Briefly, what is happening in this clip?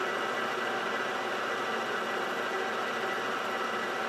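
Small hobby metal lathe running steadily with a steady gear whine, as the tool bit takes a finishing cut on the spinning metal part.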